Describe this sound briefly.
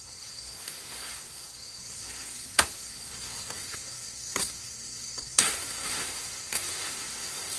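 Steady high-pitched insect chorus of crickets or cicadas, with about six sharp snaps at irregular intervals.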